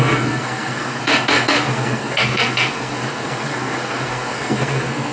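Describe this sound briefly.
Vintage German Komet wall slot machines running.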